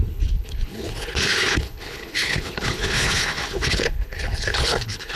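Nylon parachute canopy and lines rustling and crinkling in short bursts as they are pulled in and gathered by hand, with wind buffeting the microphone.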